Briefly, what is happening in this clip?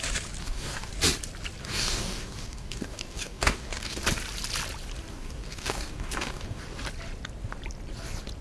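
Red deer wading in a muddy pool, their hooves sloshing and splashing through shallow water and sucking mud in irregular sharp splashes.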